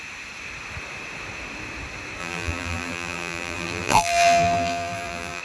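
An air rifle shot about four seconds in: one sharp crack, then a thin metallic ring held on one pitch for about a second and a half, with a fading rush of noise under it.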